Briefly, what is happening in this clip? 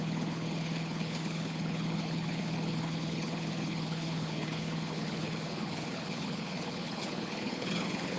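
Small gas engine of a walk-behind leaf blower running steadily.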